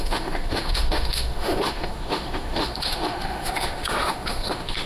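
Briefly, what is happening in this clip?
Close-miked chewing of cold-dressed tilapia fish-skin rolls, which are chewy and crisp.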